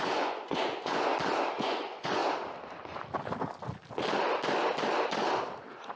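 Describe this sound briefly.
Semi-automatic pistol firing rapid strings of shots, often close pairs, during an IPSC competition stage.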